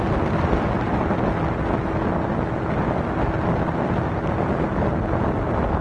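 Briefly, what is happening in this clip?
Bass boat's outboard motor running steadily under way, with a constant hum and wind buffeting the microphone.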